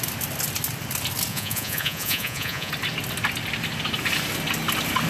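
Hot oil crackling and spattering in a wok as an egg is fried, with one sharp tap near the start as the egg is cracked on a metal spatula.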